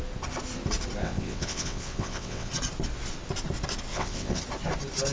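Felt-tip marker writing on paper in short, quiet strokes.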